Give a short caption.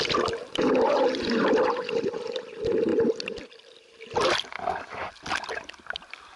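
Sea water splashing and sloshing around an action camera held at the surface in shallow surf. The camera dips in and out of the water, giving muffled, gurgling stretches between louder splashes, with many short sharp clicks and knocks of water and handling against the housing.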